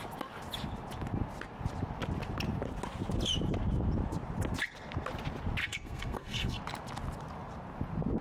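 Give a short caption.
Tennis rally on an outdoor hard court: sharp pops of racquet strikes and ball bounces at irregular intervals, with shoes scuffing and squeaking on the court.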